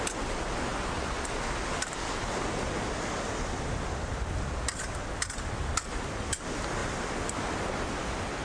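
Steady rushing noise of surf washing up the beach, heaviest in the low end, with a few sharp clicks, most of them bunched between about four and a half and six and a half seconds in.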